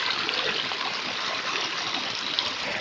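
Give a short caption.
Muddy mineral-wash wastewater running and trickling over mud into a dirt channel.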